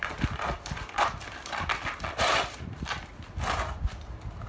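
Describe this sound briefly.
Rottweiler puppy pawing and nosing at a plastic frisbee lying on concrete: irregular clacks, taps and short scrapes of the plastic disc and claws on the concrete.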